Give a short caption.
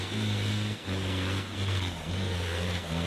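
Off-road 4x4 engines working through mud, revs repeatedly rising and falling as the drivers feed throttle on the climbs.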